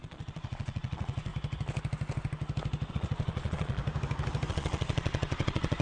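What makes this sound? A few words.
ATV engine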